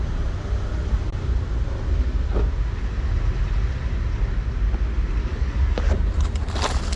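Steady low outdoor rumble, with a few faint short rustles near the end.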